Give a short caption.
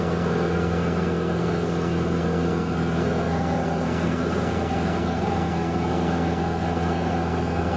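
Light aircraft's piston engine running steadily at power, heard inside the cabin during the takeoff and climb-out.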